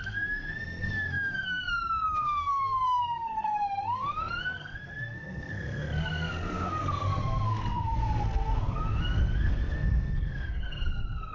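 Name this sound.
siren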